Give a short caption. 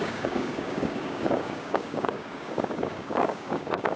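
Wind buffeting the microphone in irregular gusts, over the wash of choppy water around a small open boat.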